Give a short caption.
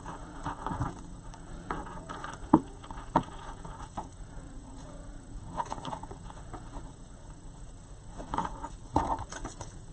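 Fabric strips rustling as they are knotted onto a wire wreath frame.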